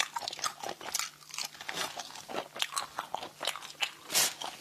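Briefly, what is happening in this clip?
Close-miked mouth sounds of a person eating spicy snails: chewing and biting.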